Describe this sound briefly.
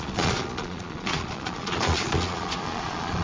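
Peterbilt automated side-loader garbage truck working its hydraulic arm to lift and empty a recycling cart: diesel engine running under load, with a long run of clattering knocks and bangs as the cart is shaken out over the hopper.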